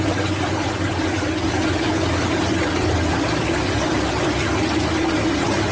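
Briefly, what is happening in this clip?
Steady rushing water with a low, wavering rumble, echoing in a tunnel-like channel.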